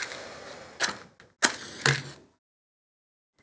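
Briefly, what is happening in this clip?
Dry herb sprig being handled.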